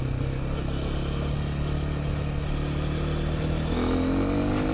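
Dirt bike engine running steadily at low speed, then about four seconds in its note changes and climbs as the bike accelerates.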